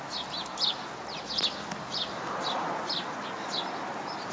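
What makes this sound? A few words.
bird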